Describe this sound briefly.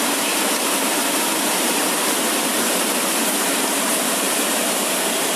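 Steady rushing noise with no clear pitch.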